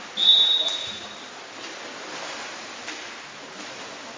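Referee's whistle blown once, a single steady high blast about a second long shortly after the start, over the steady hiss of an indoor pool hall.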